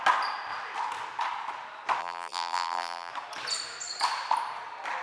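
A wall handball rally: a small rubber ball struck by hand and slapping off the wooden wall and hardwood floor, seven or eight sharp smacks that ring in the big hall. Sneakers squeak on the floor in the middle as the players scramble.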